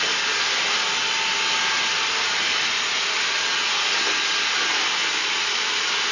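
Xiaomi Roborock S5 robot vacuum running, its suction fan and brushes making a steady rushing hiss with a faint steady whine as it cleans along the wall.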